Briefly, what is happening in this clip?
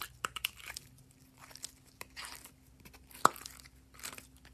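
Purple glossy glitter slime being tipped out of its thin plastic flower-shaped tub: a dense run of sharp clicks and crackles as the tub is pressed and the sticky slime peels away.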